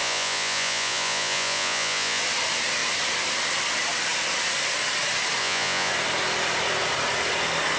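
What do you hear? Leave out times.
A tour bus passing close round a sharp bend: loud, steady engine and road noise.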